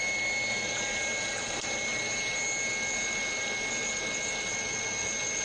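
Small DC motor of a servo trainer running steadily: an even whirring hum with a thin, steady high whine. There is a single sharp click about one and a half seconds in.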